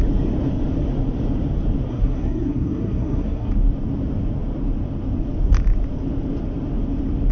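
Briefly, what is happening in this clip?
Car driving on an open road, heard from inside the cabin: a steady low rumble of tyres and engine.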